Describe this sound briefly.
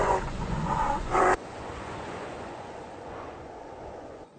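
Elephants trumpeting: a short, loud, level blast.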